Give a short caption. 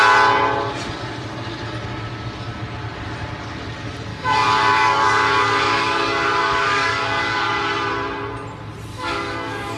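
Ellis & Eastern sand train's diesel locomotive air horn sounding a chord in long blasts.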